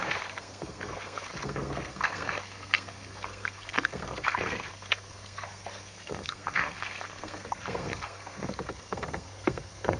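Kayak paddle strokes: the blades dip and splash in the river every second or two, with water trickling off them and a few sharp ticks between strokes.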